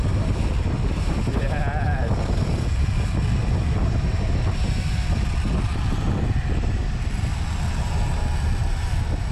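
Sportfishing boat's engine running steadily under way, with the rush of water from the wake. A short wavering pitched sound comes about one and a half seconds in.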